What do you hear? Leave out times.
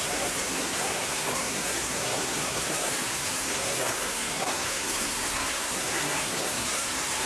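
Steady rain falling outdoors, an even hiss, with faint indistinct voices under it.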